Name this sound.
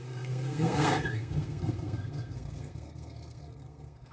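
car engine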